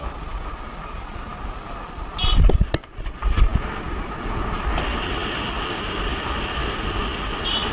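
Fat bike rolling along an asphalt road, heard from a handlebar camera: steady wind and tyre noise. About two and a half seconds in there is a loud thump, then a sharp click.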